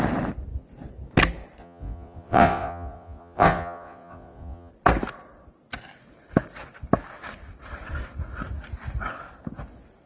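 Axe strikes splitting frozen birch rounds: four sharp, loud cracks about a second apart, the dry frozen wood splitting cleanly. These are followed by several lighter knocks.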